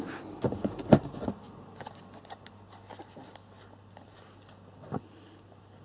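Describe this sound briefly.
Cardboard box and plastic packaging being handled.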